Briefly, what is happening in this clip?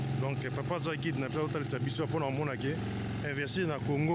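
A steady, low engine hum with people talking over it.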